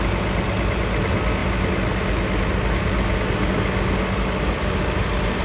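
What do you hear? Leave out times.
Heavy diesel earthmoving machinery running steadily under load, its low engine noise continuous throughout.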